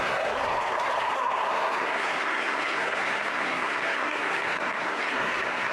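Theatre audience applauding, a dense, steady clapping, with one high voice cheering in the first two seconds; the applause cuts off suddenly near the end.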